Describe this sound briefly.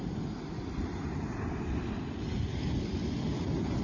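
Small ocean waves breaking on a sandy shore and washing up the beach.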